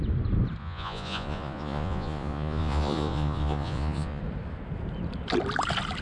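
A hooked shad splashing at the water's surface as it is reeled in, ending in a short burst of heavy splashing as a hand grabs for it in the water. Wind rumbles on the microphone at the start.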